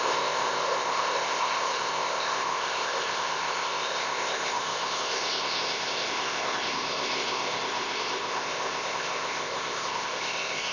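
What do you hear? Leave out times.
Portable table saw ripping a long wooden board, the blade cutting steadily under load.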